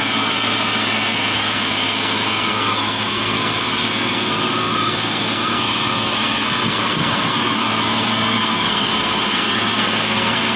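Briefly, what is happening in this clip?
JLG 400S telescopic boom lift's engine running steadily while the boom is lowered and swung.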